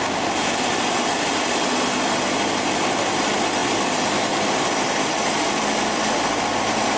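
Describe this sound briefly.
Cessna 172's piston engine and propeller running steadily, heard from inside the cabin with airflow noise, on final approach.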